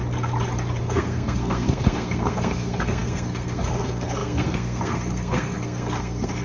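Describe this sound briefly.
Aquarium running: a steady low hum from its pump, with water bubbling and trickling and scattered small pops and ticks.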